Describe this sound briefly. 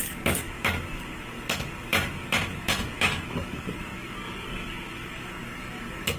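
Claw hammer driving nails into a wooden batten: runs of several sharp strikes with pauses between, as nail after nail is hammered in.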